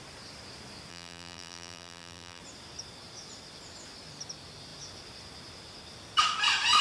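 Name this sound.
junglefowl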